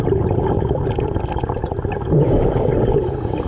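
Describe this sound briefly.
Underwater sound of a diver breathing.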